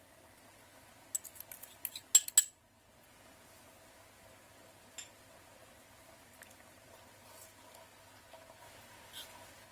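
Sharp ceramic clinks, a quick run of them a second or two in, the last two the loudest and ringing, as a small ceramic bowl is tapped against a clay donabe pot to shake in chicken-stock powder. A few faint clinks follow later over a steady low hum.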